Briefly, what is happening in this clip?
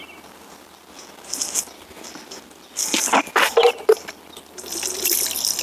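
Water sprinkling from a plastic watering can's rose head onto potted plants and soil, in several separate pours with a few sharp, louder strokes among them.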